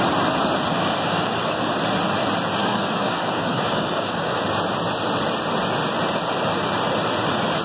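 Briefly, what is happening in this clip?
Waterfall pouring down a narrow rock cleft, a steady even rush of water close to the microphone.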